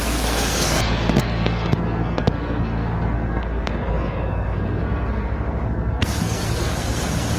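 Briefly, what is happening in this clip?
Riverboat's diesel engine running steadily with a low drone as the boat gets under way, over a haze of wind and water noise.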